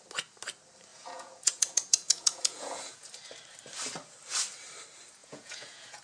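A series of sharp clicks: a few scattered ones at first, then a fast, even run of about eight in under a second, followed by softer scuffs and small noises.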